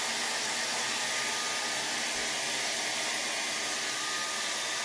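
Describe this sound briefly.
Handheld hair dryer running steadily, a constant rush of blown air with a thin, steady whine from its motor.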